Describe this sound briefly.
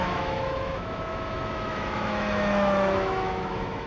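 Electric RC model airplane's motor and propeller making two low fly-bys. Each pass is a whine that drops in pitch as the plane goes by.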